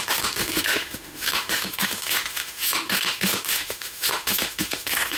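Oracle cards being handled: light rustling with many small, sharp clicks and scrapes.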